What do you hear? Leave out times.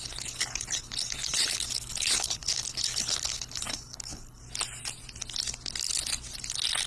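Trading-card pack wrappers (2022 Diamond Kings) crinkling and being torn open by hand, with cards handled and stacked, in irregular bursts of crackle.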